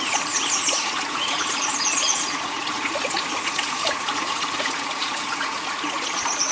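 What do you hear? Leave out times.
Small woodland creek running shallow over rocks, a steady trickling babble of water. Short, high-pitched bird trills come through a few times.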